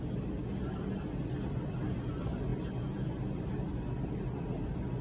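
New York City subway train running, heard from inside the car: a steady low rumble.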